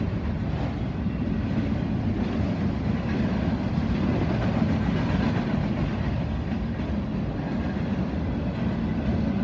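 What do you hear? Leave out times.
Freight cars of a manifest train rolling past, steel wheels on the rails making a steady rumble that holds evenly throughout.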